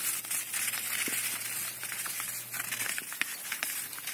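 Puppies scrambling and scrabbling on artificial turf around a dragged rope toy: a busy crackly rustling made of many small clicks and scratches.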